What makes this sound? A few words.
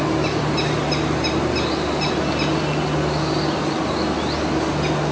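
birds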